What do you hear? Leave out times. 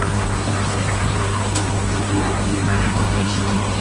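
Aquarium water trickling and dripping in small scattered splashes, over a steady low hum.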